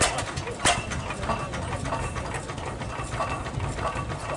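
Vintage stationary gas engine with heavy twin flywheels, belted to a small threshing machine, running with a steady low rumble and sharp firing bangs. Two loud bangs come in the first second, then the beats become fainter and closer together.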